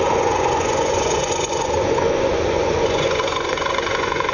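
Wood lathe running while a carbide-tipped Easy Finisher tool cuts the inside of a spinning wooden bowl: a steady machine hum under the scraping hiss of the cut.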